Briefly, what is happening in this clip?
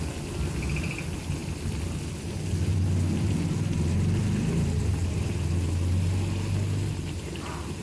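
Thick moong dal fritter and drumstick curry simmering and bubbling in a nonstick pan, with a wooden spatula moving through it.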